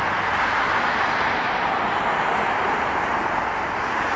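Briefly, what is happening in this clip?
Steady road traffic mixed with the jet noise of an Airbus A330 MRTT's Rolls-Royce Trent 700 engines at taxi power.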